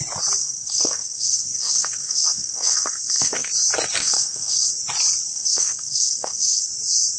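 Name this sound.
cricket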